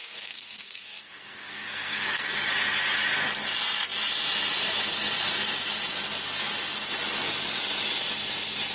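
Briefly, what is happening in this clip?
Fiber laser cutting head cutting 10 mm carbon steel plate: a loud, steady hiss of the cutting jet and spraying sparks over a low machine hum.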